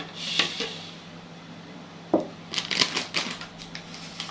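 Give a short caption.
Kitchenware being handled on a counter.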